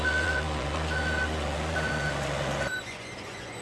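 Forklift backing up: its reverse alarm beeps a little more than once a second, four times, over the steady hum of its engine. Both cut off suddenly about three seconds in, leaving a quieter steady outdoor noise.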